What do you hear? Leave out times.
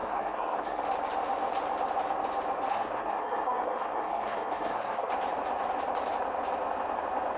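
Hoover front-loading washing machine on its spin cycle.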